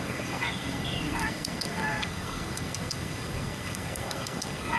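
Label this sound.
cat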